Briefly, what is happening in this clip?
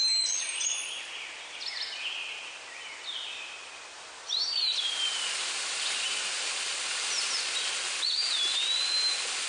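Songbirds chirping and whistling.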